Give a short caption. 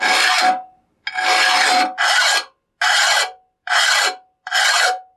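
Abrasive hand-rubbing on the flat steel soleplate of an old charcoal iron, sanding it toward a smooth finish.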